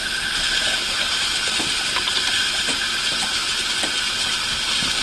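Steady low room hiss with a few faint, light clicks around the middle.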